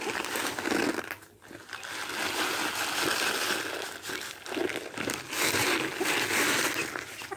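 Clear plastic bag of chicken feed crinkling as it is handled, in a few bouts with small sharp crackles.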